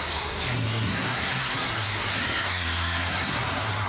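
Classic Minis' small four-cylinder engines running as the cars drive past in a line. The engine note climbs in steps, and a rush of engine and tyre noise swells as the nearest car goes by.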